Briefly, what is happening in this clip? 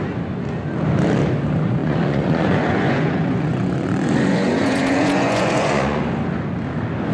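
Several sport quad (ATV) engines running hard and revving as they race an indoor dirt track, their pitch rising and falling through the corners and jumps.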